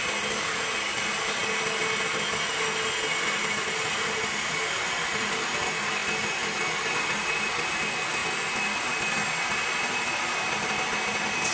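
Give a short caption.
CNC wood lathe running, its motors whirring steadily while the cutters shave two spinning wooden blanks into turned spindles.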